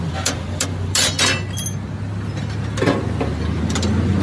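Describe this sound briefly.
Hand tools tapping on the truck's steel axle housing.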